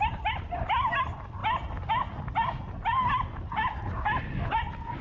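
A dog yipping and yelping in a rapid, high-pitched series, about three yelps a second without a break: the eager whining yelps of a dog keyed up to run before a canicross start.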